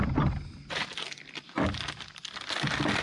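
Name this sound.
bench vise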